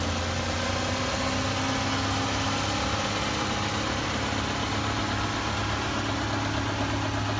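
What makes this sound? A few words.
tractor engine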